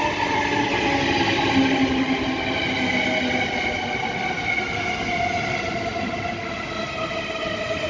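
South Western Railway suburban electric multiple unit pulling into the platform. Its traction motors whine in several tones that fall steadily in pitch as the train slows, over the rumble of its wheels on the rails.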